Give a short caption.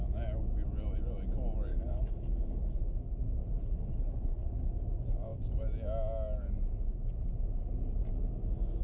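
Car engine and road noise heard from inside the cabin while driving: a steady low drone with an engine hum.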